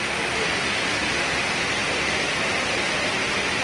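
Steady, even hiss of background noise with no distinct events, brightest in the upper-middle range.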